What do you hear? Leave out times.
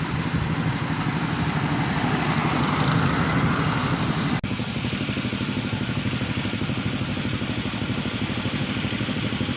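Road traffic.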